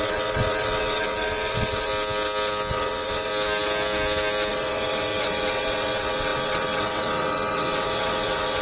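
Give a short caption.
Electric hair clippers running with a steady buzz as they are worked over the back of a short haircut, blending out the line of a fade.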